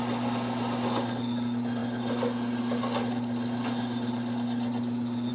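Milling machine spindle motor running with a steady hum while a half-inch end mill bores out the worn, egg-shaped hole in a truck clutch arm, making it round again so a bushing can be fitted.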